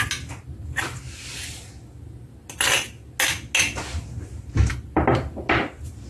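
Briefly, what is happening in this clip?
A metal spoon clinking against bowls as ingredients are spooned into a stainless steel mixing bowl: a few sharp taps.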